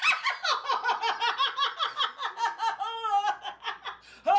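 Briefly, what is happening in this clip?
A woman's hearty belly laughter in rapid rhythmic bursts.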